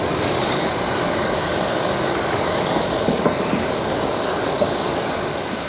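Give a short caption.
Handheld butane canister torch hissing steadily as its flame is held to kindling.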